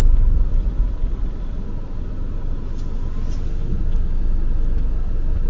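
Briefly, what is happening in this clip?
Low, steady rumble of a car being driven, the drone of tyres and engine on the road.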